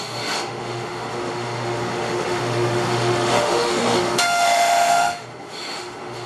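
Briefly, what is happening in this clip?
Table saw with a dado blade stack running and cutting finger-joint slots in a board, over the motor's steady hum.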